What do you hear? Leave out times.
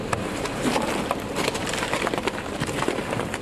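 A snow brush sweeping and knocking a crust of ice and snow off a pickup truck's hood and windshield: a dense run of quick scrapes, knocks and breaking ice slabs, over steady wind noise.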